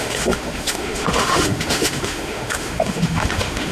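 Close-miked eating sounds: chewing and wet mouth noises, with scattered small clicks and taps from a spoon and a paper cake box.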